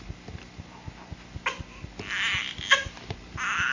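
A three-month-old baby's vocal sounds: soft breathy exhalations and small mouth clicks, with a rising-and-falling high coo starting right at the end.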